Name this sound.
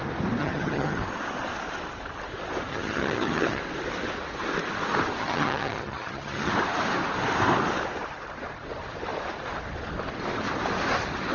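bow wave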